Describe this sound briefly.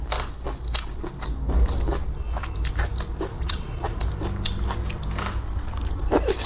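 Close-up mouth sounds of chewing and crunching cold-dressed shredded kelp salad, a run of short crisp crunches and wet clicks.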